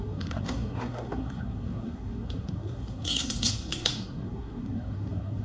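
Snow crab leg shells being cracked and snapped apart by hand to get at the meat: scattered small crackles, then a louder cluster of cracking about three seconds in and a sharp snap near the end.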